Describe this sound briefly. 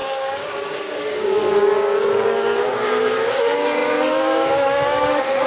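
Historic Formula One cars' racing engines passing one after another. Each engine rises in pitch as it revs up through the gears and drops at each shift, loud and high-revving.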